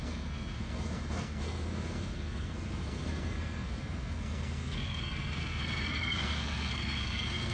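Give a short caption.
Hot rod and rat rod engines running at low speed as cars roll in, a loud, steady, deep exhaust note.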